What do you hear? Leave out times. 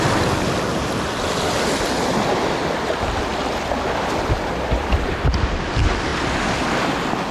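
Sea waves washing in, with wind buffeting the microphone.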